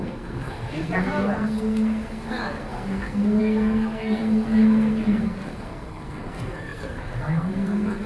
瑞芳火車站, New Taipei City - On the platform
New Taipei City, Taiwan, 13 November 2012, 13:10